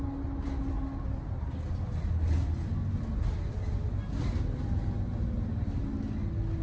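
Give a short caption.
Cabin noise from the back of a 2017 Thomas Saf-T-Liner C2 school bus under way: a steady low engine and road rumble, with a few short knocks and rattles from the body.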